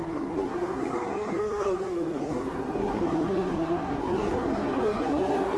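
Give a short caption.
Dwarf race cars with motorcycle engines racing on a dirt oval. Several engines run at once, their pitch rising on the straights and falling into the turns, over and over, as the pack passes.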